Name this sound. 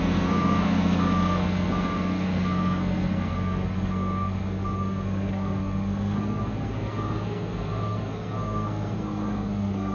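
wheel loader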